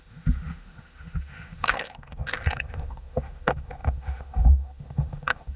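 Water splashing and gurgling around a camera as it is plunged under water, with a low rumble and a string of sharp knocks, the loudest splashing about two to three seconds in.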